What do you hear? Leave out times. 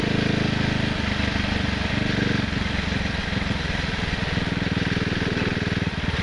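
CCM Spitfire's single-cylinder four-stroke engine running under way, its note shifting several times with throttle and gear.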